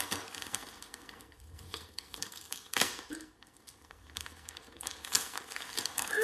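Gift wrapping paper crinkling and tearing as a present is unwrapped by hand, in irregular rustles with a few sharper rips, the loudest about halfway through and near the end.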